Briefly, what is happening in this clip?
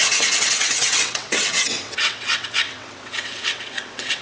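A small brush scrubbing the bare wooden inside of an old box in rapid back-and-forth strokes.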